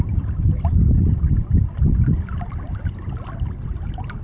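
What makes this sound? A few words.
wind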